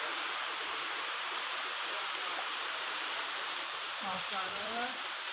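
Heavy rain pouring down with water running off: a loud, steady, even rush.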